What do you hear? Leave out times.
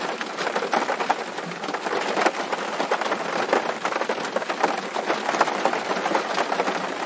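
Rain falling on a corrugated tin roof: a dense, steady patter of countless drops.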